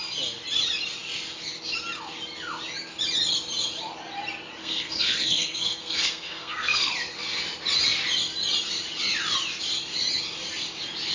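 Several sun conures screeching, with many shrill, mostly falling calls overlapping one another.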